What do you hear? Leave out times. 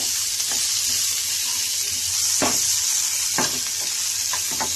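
Chopped green capsicum sizzling in a little hot oil in a metal pan. A wooden spatula stirs it, scraping and knocking against the pan.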